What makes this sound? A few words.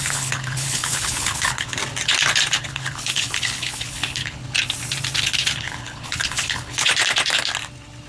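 spray paint can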